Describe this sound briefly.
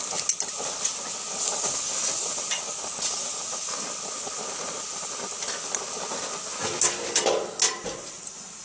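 Steaks sizzling on a grill grate, a steady high hiss.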